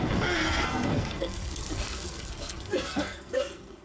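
Burning gas on a man's arm, a loud rush of flame that dies away over the first second or so, followed by a few short pained gasps.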